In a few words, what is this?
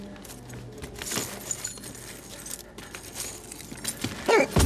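cough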